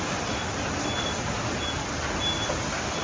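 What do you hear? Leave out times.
An automatic tunnel car wash running: foam wrap brushes spin and slap against a car under spraying water.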